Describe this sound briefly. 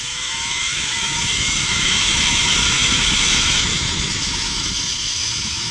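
Racing kart's two-stroke engine heard onboard at full throttle, its revs climbing steadily along the straights and falling away as it brakes for corners.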